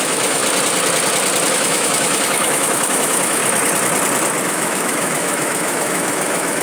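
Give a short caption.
Multi-head computerised embroidery machine with sequin attachments running at speed, its needles stitching sequins onto fabric. The sound is loud and steady, a dense mechanical running noise with a high hiss over it.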